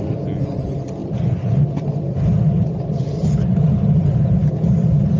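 Steady low rumble of wind buffeting the camera's microphone while riding a bicycle.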